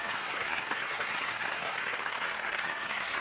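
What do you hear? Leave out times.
Audience applauding steadily at the close of a tap dance number.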